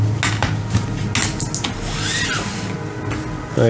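Hard plastic card cases clicking and tapping lightly as cased cards are handled and set down, a few separate clicks in the first couple of seconds.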